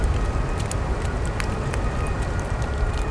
Tempelhofer Feld, Berlin, Deutschland - windy day at the poplars
an windy autumn day on the Tempelhof airfield, at the group of poplar trees.
(SD702, DPA4060)
18 November 2015, 13:25